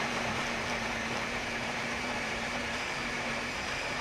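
Electric hand blender with a chopper bowl running steadily at one constant speed, a loud even whirr over a steady hum. It is chopping a thick, sticky paste of softened dried fruit that it is barely mixing.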